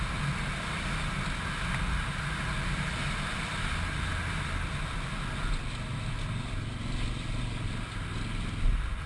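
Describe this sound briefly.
Big adventure motorcycle's engine running while riding a dirt trail.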